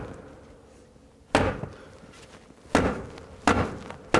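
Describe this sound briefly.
Hand hammering on a wooden wall.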